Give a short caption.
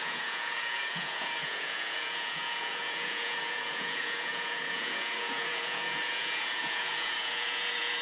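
Stick vacuum cleaner running steadily, its motor giving an even rushing noise with a constant high whine.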